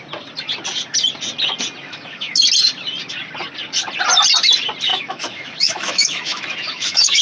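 Caged aviary birds chirping rapidly and continuously, with louder bursts of calls about two and a half seconds in, around four and a half seconds in, and near the end.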